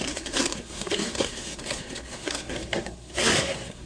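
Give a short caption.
Perforated corrugated plastic drain pipe (Big O) being handled and fitted: irregular crinkling, rustling and clicking of the plastic.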